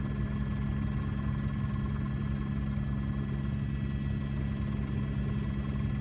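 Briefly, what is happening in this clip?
Helicopter in flight heard from inside the cabin: the rotor and engine run as a steady, loud drone with a thin, steady high whine over it.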